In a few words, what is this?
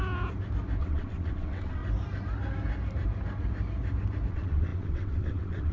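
puppy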